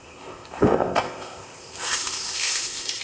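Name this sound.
eating sounds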